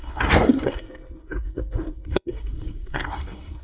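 Water sloshing and gurgling around a snorkelling spearfisher moving at the surface, with a louder rush of water about half a second in. A brief sharp click comes about halfway through.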